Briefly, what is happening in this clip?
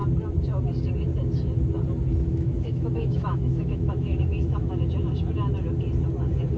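Cabin noise of an ATR turboprop airliner rolling on the ground.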